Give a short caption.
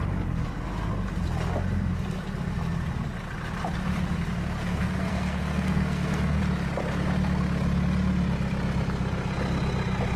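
Off-road 4x4 engines running at low revs as the vehicles crawl down a rocky track, with a few sharp knocks of tyres and underbody on stones.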